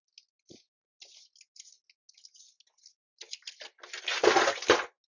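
Close handling noise at a video doorbell's microphone as a courier reaches it with a cardboard parcel: faint scattered ticks and scuffs, then loud rustling and crunching for about a second and a half near the end.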